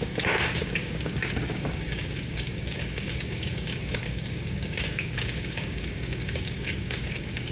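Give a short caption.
Rain pattering, with sharp drip ticks.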